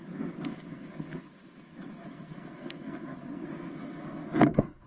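Wind and clothing rustling on the camera's microphone. About four and a half seconds in, a jacket sleeve brushes hard across the microphone, making a loud scrape and a low rumble.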